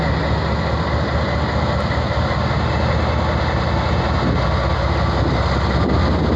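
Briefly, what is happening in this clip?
GE 7FDL-12 twelve-cylinder diesel prime mover of a GEU-20 locomotive.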